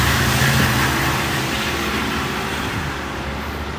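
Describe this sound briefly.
Long Island Rail Road diesel locomotive and its bilevel coaches going away: the diesel engine's steady low drone over rail noise, fading as the train recedes.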